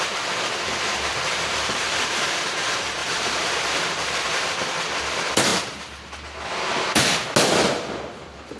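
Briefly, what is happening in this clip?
Pyro King 'Buck Fever' 25-shot firework cake firing.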